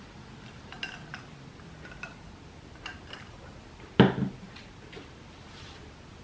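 Ice cubes clinking lightly against a drinking glass, a few faint ringing ticks, then a single soft knock about four seconds in as the glass is handled on a wooden coaster.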